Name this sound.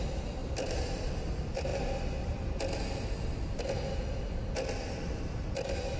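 clock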